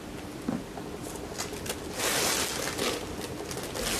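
Handling noise of a metallic chain-strap crossbody bag: a few light clicks from the metal chain links, then a rustling burst about two seconds in as the bag is lifted by its chain.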